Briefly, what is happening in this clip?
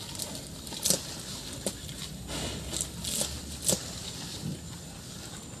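A cow grazing: irregular crisp snaps and crunches as grass and leaves are torn off and chewed, with rustling of the undergrowth.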